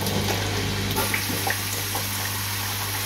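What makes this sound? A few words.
dishwasher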